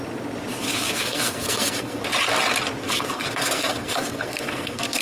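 Paper tags and cardstock die-cut cards rustling and tapping as they are handled and gathered into a clear plastic storage case, beginning about a second in with an irregular run of scuffs and small clicks.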